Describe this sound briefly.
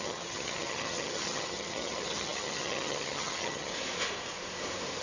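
Screw conveyor running, its auger turning inside the tube and carrying dry powder: a steady, loud mechanical rattle with sharp clicks now and then.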